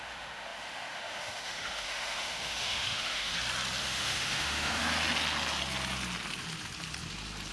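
Engine of a first-generation Suzuki Vitara three-door SUV running as it drives through deep mud ruts and passes close by, with a hiss of tyres working through the mud. It grows louder to about four and a half seconds in, then fades as it moves away.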